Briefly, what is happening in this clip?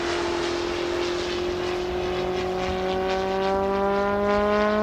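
Kolm 310 cc four-cylinder inline four-stroke model aircraft engine running at high power in flight. Its pitch falls sharply each time the plane sweeps past.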